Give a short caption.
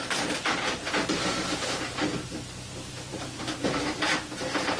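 Hands working wire leads and plastic connectors inside the fan openings of an ATI Dimmable SunPower T5 light fixture's metal housing: scattered, irregular small clicks, taps and rustles as the connections are tugged and pushed back in.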